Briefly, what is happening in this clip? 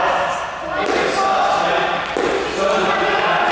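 Indistinct chatter of several voices echoing in a large hall.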